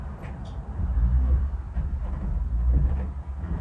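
Footsteps coming up a staircase: faint low thuds, louder in the middle, with a few light knocks.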